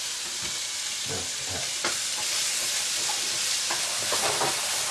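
Diced onions and peppers sizzling in olive oil in a frying pan while being stirred with a wooden spoon, with a sharp click about two seconds in.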